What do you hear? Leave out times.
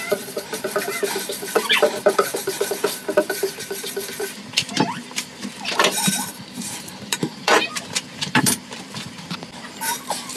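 Split urad dal being dry-roasted in a nonstick frying pan: the lentils rattle and scrape as a silicone spatula stirs them about.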